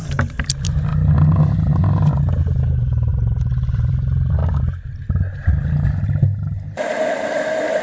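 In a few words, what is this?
stream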